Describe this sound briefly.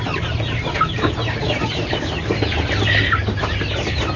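Flock of kampung (Indonesian native) chickens clucking steadily while they peck feed at a hanging feeder.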